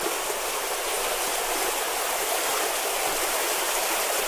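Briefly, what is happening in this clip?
Steady rush of water flowing along a narrow stone channel beside a cobbled street.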